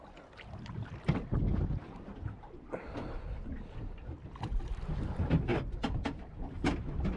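Wind buffeting the microphone and water slapping against a small boat's hull, with a run of short sharp knocks and splashes, thickest from about five to seven seconds in.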